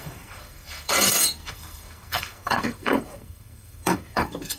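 Hard objects handled on a workshop bench: a short scraping clatter about a second in, then several sharp knocks and clicks as tools and the wooden duduk body are moved about.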